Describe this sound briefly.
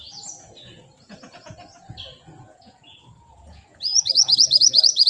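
Minivet ('mantenan gunung') singing: two quick runs of about eight high, rising notes each.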